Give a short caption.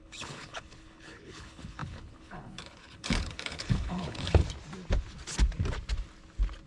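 A fish being landed at the side of a bass boat: splashing.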